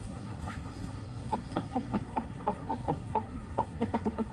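Rooster giving a string of short clucks. They begin about one and a half seconds in, come four or five a second, and speed up near the end.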